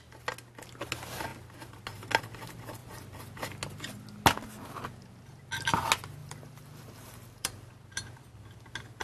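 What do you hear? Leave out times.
Small steel countersunk screws clinking and scraping against a bare aluminum plate as they are handled, dropped into countersunk holes and turned with a screwdriver: irregular sharp metallic clicks with a few short scraping rattles.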